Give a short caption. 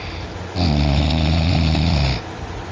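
A woman snoring loudly in her sleep.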